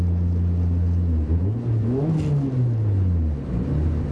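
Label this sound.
car engine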